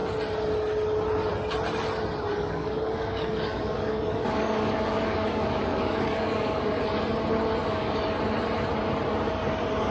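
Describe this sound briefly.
Concrete mixer truck with a conveyor running steadily during the pour, a constant two-note whine over the engine noise.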